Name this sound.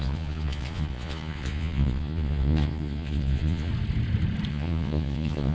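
fish in net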